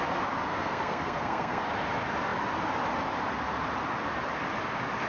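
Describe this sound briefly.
Steady rushing roar of road traffic, even in level throughout.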